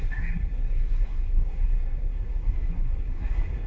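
Steady low rumble of a car driving through city traffic, heard from inside the car. Near the start come two short rising chirps, a fraction of a second apart.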